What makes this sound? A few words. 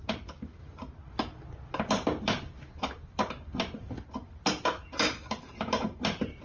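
wrench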